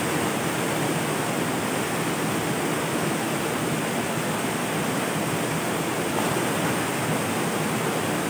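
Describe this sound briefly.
River water flowing, a steady, unbroken rush of running water.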